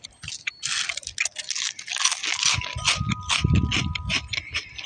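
Crisp crunching and a rapid run of small dry clicks from handled crunchy mini pancake cereal pieces, with the heaviest crunches a little past the middle.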